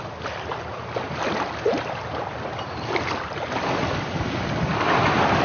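Water splashing and washing along a sailboat's hull as it sails in light wind, with a wave of wash swelling louder about five seconds in.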